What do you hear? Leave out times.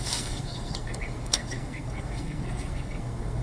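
A small bird chirping a quick run of short notes over a steady low outdoor rumble.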